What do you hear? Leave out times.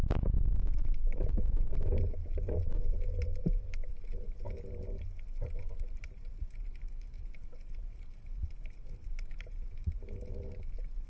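Underwater sound through an action camera's waterproof housing.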